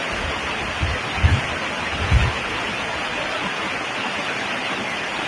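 Steady background hiss from the recording, with a few soft low thumps between about one and two and a half seconds in.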